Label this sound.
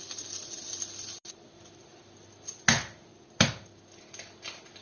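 frying butter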